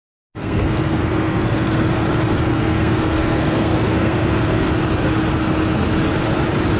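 A vehicle engine running steadily with a constant hum and low rumble, cutting in abruptly about half a second in.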